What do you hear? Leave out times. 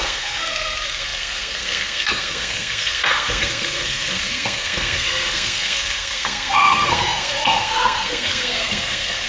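Beef frying and sizzling in a stainless steel pot as it is stirred with a wooden spoon, with occasional sharp knocks and scrapes of the spoon against the pot.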